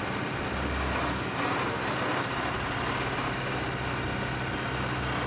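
Tracked excavator's diesel engine running steadily, with a constant low hum under a dense mechanical rumble.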